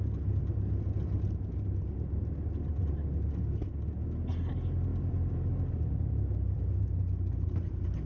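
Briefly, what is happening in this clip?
Side-by-side UTV engine revving up and easing off again and again on a rough dirt trail.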